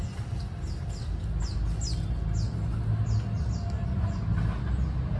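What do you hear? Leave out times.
Steady low rumble of outdoor traffic.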